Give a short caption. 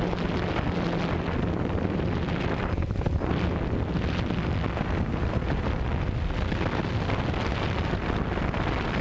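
DJI quadcopter's motors and propellers buzzing steadily in flight, picked up by the onboard camera, with wind rushing over the microphone. Late on the wind noise drops away and a steady motor hum comes through clearly.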